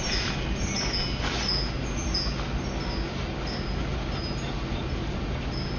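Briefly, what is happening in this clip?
Instruments bumped in the dark.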